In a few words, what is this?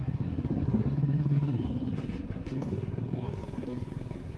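motorcycle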